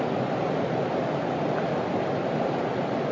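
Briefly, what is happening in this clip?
Steady, even rushing noise with no distinct events.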